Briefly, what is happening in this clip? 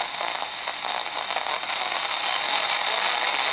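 Degen DE1106 shortwave receiver's speaker giving a steady hiss of static and interference while it is tuned up through the 49-metre band.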